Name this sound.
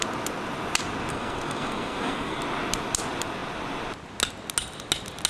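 campfire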